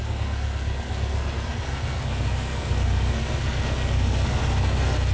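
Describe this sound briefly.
Newly built 2332cc air-cooled VW flat-four with dual 44 Weber carburetors, running on an engine stand.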